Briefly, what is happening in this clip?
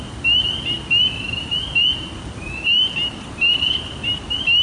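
Chorus of male spring peepers calling to attract mates.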